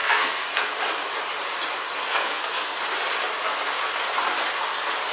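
Eight slow (masticating) juicers running at once, crushing carrots: a steady grinding noise with scattered short cracks and clicks as carrot pieces are fed in and pressed.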